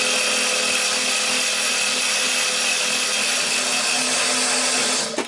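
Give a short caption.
Milling machine running as an end mill cuts a slot in a 6 mm plate: a steady machine hum.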